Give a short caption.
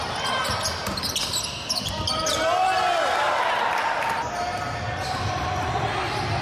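Basketball game sounds in a large gym: a ball bouncing on the hardwood court under a steady wash of indistinct shouting and talk from players and spectators, echoing in the hall.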